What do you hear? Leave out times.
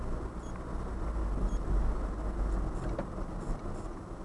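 Car engine idling while stopped, heard from inside the cabin through a dashcam microphone: a low, steady rumble.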